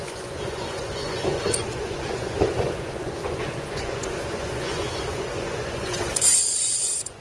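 Fishing reel being cranked steadily to retrieve a lure, with the reel's gears running the whole time. It stops briefly near the end after a short loud hiss.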